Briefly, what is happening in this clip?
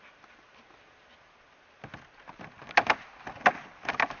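Footsteps of two people and a miniature bull terrier walking across a thin panel laid on the grass.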